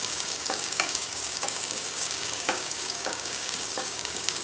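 Sliced onions and curry leaves sizzling in hot oil in a non-stick kadai while they are sautéed. A wooden spatula stirs them, with short irregular scrapes and taps on the pan about once a second over the steady hiss.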